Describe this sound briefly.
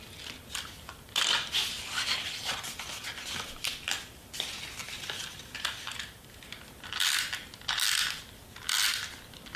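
Hand-held double-sided tape runner being pulled across cardstock.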